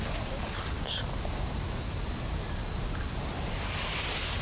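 Steady high-pitched chirring of insects, with a low rumble of wind underneath.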